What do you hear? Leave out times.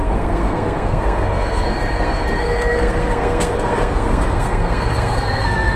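Electric traction drive of a 2014 Solaris Urbino 18 IV Electric articulated bus, heard from inside the cabin.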